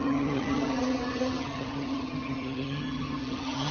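Chainsaw engine revving up twice, once about half a second in and again near the end, over a steady hum.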